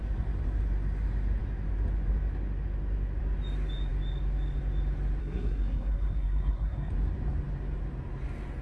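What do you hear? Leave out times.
A moving car's engine and road noise heard from inside the cabin: a steady low drone.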